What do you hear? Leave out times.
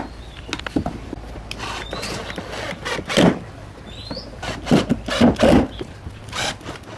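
Cordless drill-driver driving screws into pine blocks in a string of short bursts, about nine in all, with fainter handling noise of wood on the plywood between them.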